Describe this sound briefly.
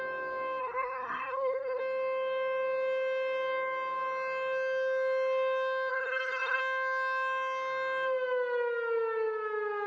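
ASC T-128 rotating electromechanical warning siren sounding a steady single-tone alert signal, its head turning on the pole.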